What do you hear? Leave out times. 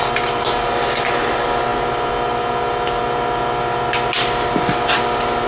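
Steady shop hum with a few light, scattered metallic clicks.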